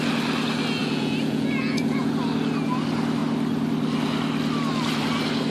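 A steady, unchanging low engine drone over a hiss of surf and wind, with a few faint short high chirps.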